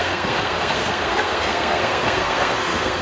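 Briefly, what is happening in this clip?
Loaded freight cars (tank cars and covered hoppers) of a manifest train rolling past.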